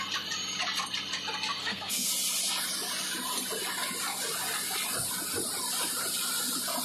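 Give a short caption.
McCloskey J50 tracked jaw crusher running, rock clattering and grinding through its feed hopper and jaws, over a steady low machine hum.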